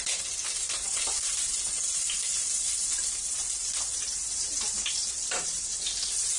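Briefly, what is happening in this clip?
Margarine sizzling as it melts in a hot pot, stirred with a wooden spatula.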